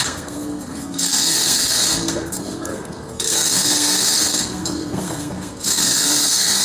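Manual chain hoist being worked by hand: the chain rattles and the pawl clicks through the sprockets in bursts of about a second, about every two seconds, four times, as the hand chain is pulled in strokes.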